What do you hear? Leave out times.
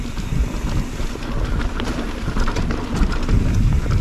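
Mountain bike riding a rocky trail: wind rushing over the microphone, with tyres rolling over rocks and the bike rattling in frequent irregular knocks and clicks.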